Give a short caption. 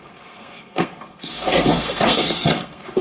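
Hands handling a cardboard advent calendar: scattered rustles and light taps.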